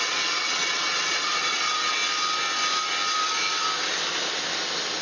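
Belt grinder running with a pattern-welded Damascus steel blade held against the belt, grinding the primary bevel into the edge: a steady grinding hiss with a faint whine.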